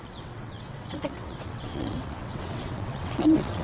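Wild birds singing in the background: scattered faint, short high chirps. A few soft low sounds come between them, the loudest about three and a half seconds in.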